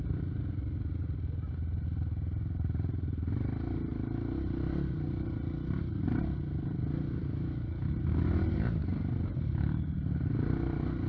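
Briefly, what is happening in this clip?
Honda Tornado trail bike's single-cylinder four-stroke engine running at low revs and blipped a few times while the bike is worked slowly up a steep rocky climb.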